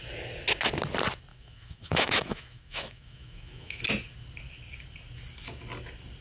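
Metal parts of a hydraulic bottle jack clicking and knocking as they are handled and fitted by hand: a quick run of clicks about half a second in, then two sharp knocks, the louder one about two seconds in and another about a second and a half later.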